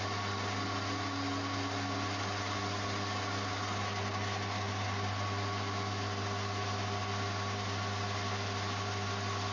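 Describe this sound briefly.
Metal lathe running at a steady speed with the faceplate spinning while a large twist drill bores out the cast venturi of a model aircraft engine crankcase. It makes an even, steady hum with a constant whine above it.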